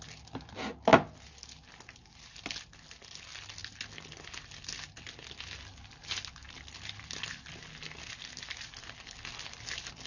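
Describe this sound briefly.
Crunchy slime full of small plastic beads being mixed with a silicone spatula and kneaded by hand: dense crackling and crunching with many small clicks and a few sharper pops.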